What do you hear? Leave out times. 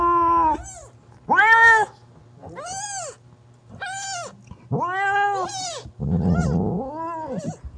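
Mother cat caterwauling at another cat to keep it away from her newborn kitten: a long run of drawn-out cries that rise and fall.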